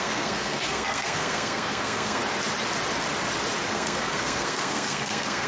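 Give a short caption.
Chicken and vegetables sizzling steadily in oil in a frying pan.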